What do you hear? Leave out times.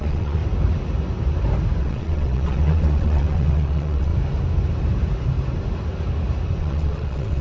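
R68 subway car running at speed along an elevated steel track, heard from inside the car: a steady low rumble of wheels and running gear.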